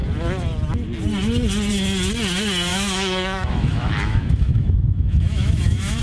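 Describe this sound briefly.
A 2019 KTM 125SX's 125 cc single-cylinder two-stroke engine revving hard, its buzzing pitch climbing and dropping over and over as the motocross bike is ridden around the track, with a rough low rumble underneath.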